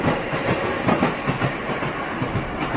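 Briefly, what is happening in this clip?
JR Central 313 series electric train rolling slowly over points and rail joints, its wheels clacking irregularly over the running noise.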